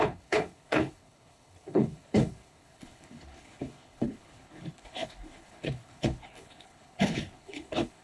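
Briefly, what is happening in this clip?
Wooden handrail being knocked down onto the tops of round wooden railing posts: a run of irregular wooden knocks.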